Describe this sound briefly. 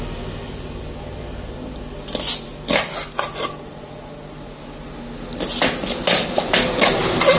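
Kitchen knife chopping a skinned eel into chunks, the blade knocking sharply on a plastic cutting board.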